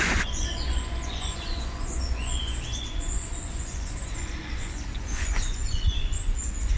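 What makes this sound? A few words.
birds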